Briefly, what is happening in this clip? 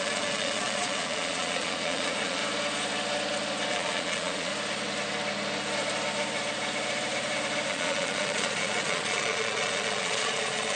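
Two-cylinder 954 cc, 22 hp diesel engine of a rubber-tracked mini crawler tractor running steadily under load, driving a Zanon TML 115 flail mower through tall grass and brush. The mower adds a continuous chopping noise over the engine's steady note.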